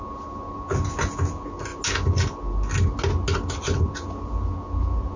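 A quick run of about ten short, scratchy scraping strokes of a tool working on a phone's circuit board as excess solder is cleared from the charging-port pads, over a faint steady hum.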